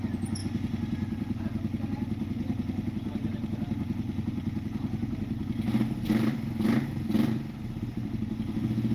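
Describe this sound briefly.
Motorcycle engine running at idle.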